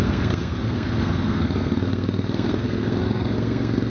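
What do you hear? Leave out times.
Honda Valkyrie F6C's flat-six engine running at low road speed, with wind noise over the microphone.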